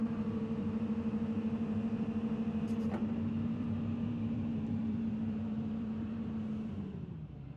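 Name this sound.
excavator engine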